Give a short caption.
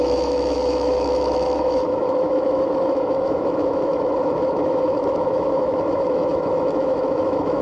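Yamaha Midnight Star 1900's V-twin engine running steadily on the move, picked up by a camera mounted on the bike, its note drifting slightly up and down.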